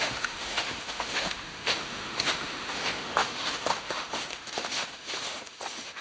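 Footsteps, about two a second, over a faint hiss, fading toward the end.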